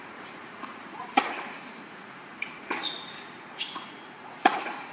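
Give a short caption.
Tennis balls struck by rackets in a baseline rally on a hard court.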